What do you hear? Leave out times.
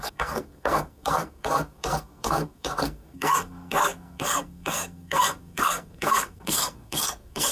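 A hand file worked back and forth across a maple violin bridge clamped in a jig.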